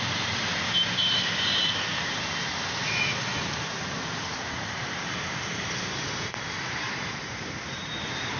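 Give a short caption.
Steady road-traffic noise from a busy multi-lane highway.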